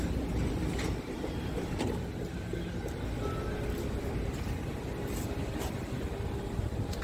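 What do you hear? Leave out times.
Scania R tractor unit's diesel engine idling with a steady low rumble.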